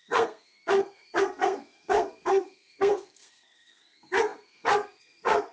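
A Rottweiler barks about eleven times in quick succession, with a pause of about a second midway. Underneath is the faint steady whine of a small toy helicopter's motors.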